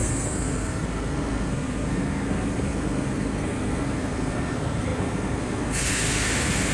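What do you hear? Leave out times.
MBTA Orange Line subway train pulling out of an underground station over a steady low rumble.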